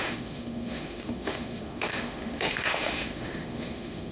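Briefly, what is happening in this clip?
Silicone spatula stirring a thick semolina-and-flour batter in a plastic bowl: irregular scrapes and knocks of the spatula against the bowl, some louder than others. A faint steady hum runs underneath.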